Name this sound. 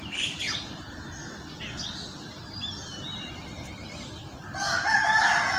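rooster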